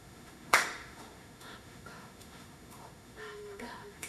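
A single sharp hand clap about a second in, then a low voice talking quietly near the end, in a small room.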